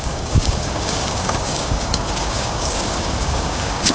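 Soft footstep thumps on grass, one stronger thump about half a second in, over a low wind rumble on the microphone.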